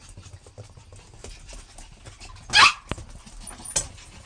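Puppies scuffling on a hard floor, with small clicks and scrapes throughout, and one short, loud, high yelp about three seconds in.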